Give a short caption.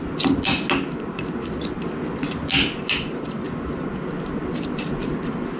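A spoon clinking and scraping against a small bowl while a chili-garlic fermented-soybean topping is stirred and scooped.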